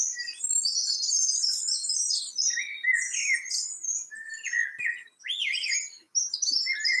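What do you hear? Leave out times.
Recorded birdsong playing: several songbirds chirping, trilling and whistling short phrases one after another, with brief lulls.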